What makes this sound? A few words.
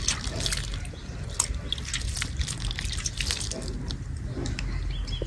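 water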